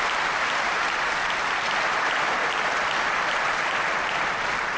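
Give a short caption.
Audience applauding steadily.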